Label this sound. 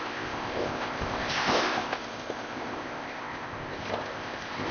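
sea waves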